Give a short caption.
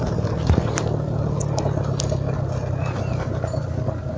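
Bicycle riding over a rough, muddy dirt road: the tyres rumble and the bike rattles with small ticks.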